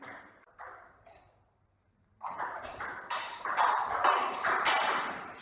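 Table tennis rally: a plastic ball clicking in quick succession off the rubber-faced paddles and the table top, with echo in a large hall, starting about two and a half seconds in and stopping shortly before the end. Before it, a few sharper ball bounces die away, followed by a brief gap of total silence.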